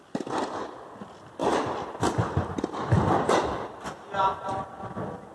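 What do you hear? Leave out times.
Tennis balls struck by rackets and bouncing on the court in a rally, a string of sharp pops with a ringing echo of a large hall.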